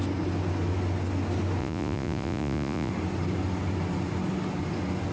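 A steady low mechanical hum that holds level throughout, with a couple of faint ticks about half a second in.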